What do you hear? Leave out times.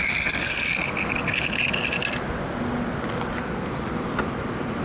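Small die-cast toy cars rolled by hand along a rough concrete ledge.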